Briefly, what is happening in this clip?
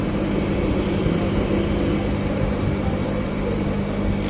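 Hot-air rework station blowing steadily onto a laptop motherboard, a fan-like rush with a constant low hum, while it heats a shorted protection part ('PF') to desolder it.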